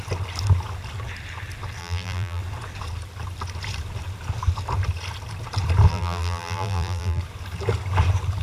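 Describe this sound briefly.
Choppy water slapping and splashing against a kayak's hull, with wind rumbling on the microphone. Irregular splashes sound throughout, none standing out much above the rest.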